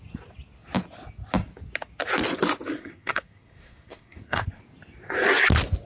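Handling noise from a handheld phone being carried: scattered clicks, knocks and rubbing on the microphone, with a louder rustle about five seconds in.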